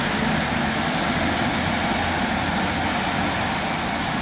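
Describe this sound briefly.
Class 150 Sprinter diesel multiple unit pulling away under power.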